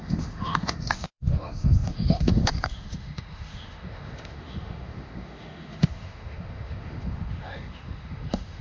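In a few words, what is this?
soccer ball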